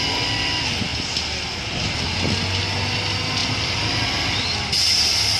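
Terex crane's diesel engine running steadily under load as it hoists a lattice catenary mast, with a low hum. About four and a half seconds in, a louder hissing noise cuts in suddenly and holds.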